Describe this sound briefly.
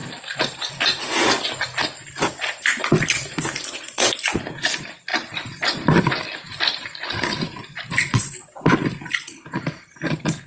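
Close-up eating sounds of kerupuk basah (temet), a soft, chewy fish cracker: wet chewing, biting and mouth smacks in an irregular run of clicks.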